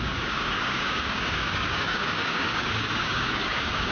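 Sea surf washing onto a sandy beach: a steady rushing hiss of breaking waves that swells slightly about half a second in.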